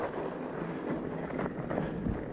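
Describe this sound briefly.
Fat bike being ridden over a rough trail: steady rolling noise of the wide tyres with continual small rattles and knocks from the bike.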